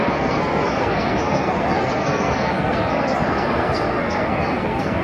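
Steady outdoor background noise, an even rushing hiss, with many faint, quick, high chirps of small birds through it.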